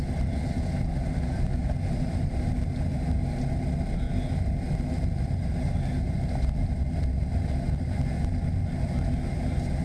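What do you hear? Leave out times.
Cabin sound of a Boeing 737-800 taxiing: the CFM56 engines and the rolling of the airframe make a steady low noise.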